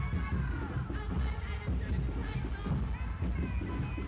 Altstadt, Erfurt, Deutschland - Carnival Procession
A typical procession during the festivities of carnival. Moderator announces the order of associations passing. Binaural recording.
Thüringen, Deutschland, Europe, 19 February, 11:00